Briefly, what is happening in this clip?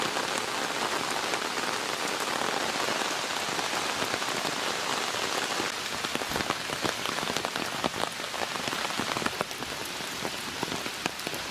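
Monsoon rain falling steadily: a dense hiss of rain with many individual drops ticking close by.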